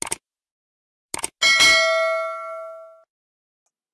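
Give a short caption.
A dull thump, two quick double clicks.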